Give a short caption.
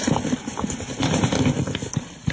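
Bath salt and rice grains being crushed on carpet: an uneven run of crunches and crackles.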